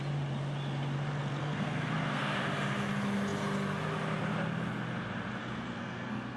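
A motor vehicle engine running with a steady low hum over general street noise, a little louder in the middle.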